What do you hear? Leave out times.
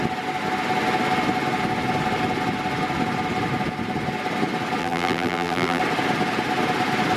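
Mondial Turbo Force 8, 50 cm, eight-blade, 150 W electric fan running at top speed: a steady rush of air with a constant whine underneath.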